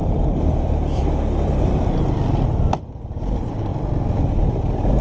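ATV engine running under way as the quad climbs a rough dirt and rock trail, with a steady low rumble and rattle. About halfway through there is a sharp click, the sound drops off briefly, then builds back up.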